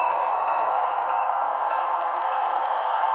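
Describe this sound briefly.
Sound-equipped model diesel locomotives on a model railroad.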